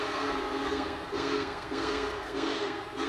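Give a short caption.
Union Pacific Big Boy No. 4014 steam locomotive's chime whistle blowing a long, steady, loud blast.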